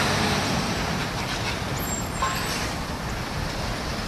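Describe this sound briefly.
Steady low rumble of a distant engine over outdoor background noise.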